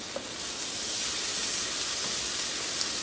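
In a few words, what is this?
frying bacon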